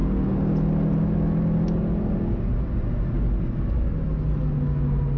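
Onboard sound of a VW Golf 7 GTI TCR's turbocharged four-cylinder engine pulling hard at speed, with tyre and road noise. The engine note drops about two seconds in.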